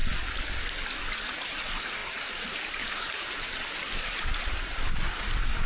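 Steady hiss of a flowing stream, with low wind and movement rumble on the microphone of an action camera worn by a dog, fading out about a second in and building again from about four seconds in.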